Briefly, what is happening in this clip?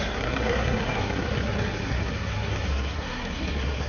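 Solis tractor's diesel engine idling steadily, a low even rumble.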